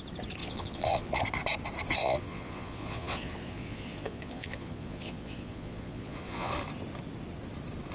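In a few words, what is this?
fishing reel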